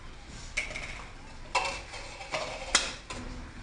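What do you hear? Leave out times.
Light plastic cups being flipped and set down on a table: a string of short clacks and taps at uneven intervals.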